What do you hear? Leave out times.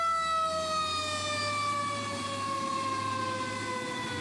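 Fire engine leaving its station.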